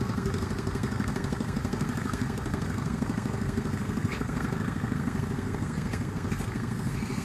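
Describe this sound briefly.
Small single-cylinder boat engine of an outrigger bangka running steadily with a rapid, even putter.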